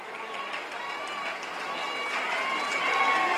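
A large crowd cheering and shouting, many voices together, growing steadily louder.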